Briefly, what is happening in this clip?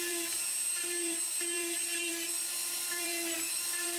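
Dremel rotary tool running at high speed, its whine dipping briefly in pitch again and again as the bit grinds small notches into a cast resin model part.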